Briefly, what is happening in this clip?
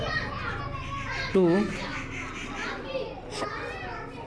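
Children's voices chattering and calling in the background throughout.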